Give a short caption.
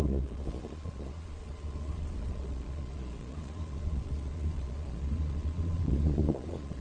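Sailboat's inboard engine running steadily under way, a low even drone.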